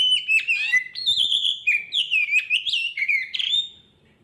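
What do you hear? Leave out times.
Oriental magpie-robin (kacer poci) singing.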